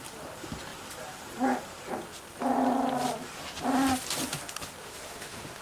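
Cocker spaniel puppies whimpering: three short, low, crooning whines, the longest lasting under a second midway. Light scratching and clicking of small claws runs through it.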